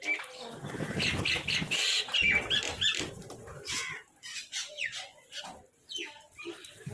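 House crows and a common myna squabbling while feeding: a loud run of harsh squawks and calls from about half a second in, mixed with wing flaps and short pecking clicks, then scattered quieter calls and clicks.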